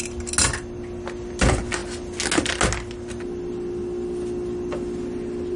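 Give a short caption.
Plastic items clicking and knocking as they are set into plastic storage baskets and moved about by hand, with packets crinkling now and then.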